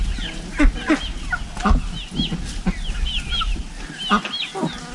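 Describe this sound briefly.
Poultry clucking and giving many short, high chirps.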